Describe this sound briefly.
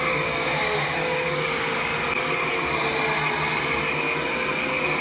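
Upright bagless vacuum cleaner running on carpet: a steady, high motor whine whose pitch dips briefly now and then.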